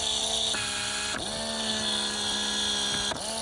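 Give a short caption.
Small electric defroster flap motor in a Citroën CX heater box running on continuously with a steady whine, its brass pinion driving a white plastic gear; the pitch dips briefly and recovers many times. A motor that runs without stopping like this can mean its axle has come loose from the gear.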